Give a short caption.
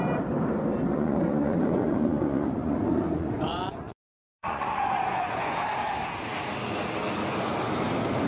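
Jet aircraft flying past overhead: a loud rushing noise that builds and slowly sweeps in pitch.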